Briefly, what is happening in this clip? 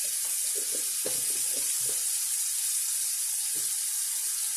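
Beef shank steaks sizzling in a hot cast-iron skillet.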